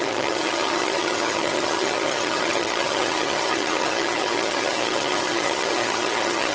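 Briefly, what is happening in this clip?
Handheld hair dryer running steadily: a constant whir of its fan and blowing air.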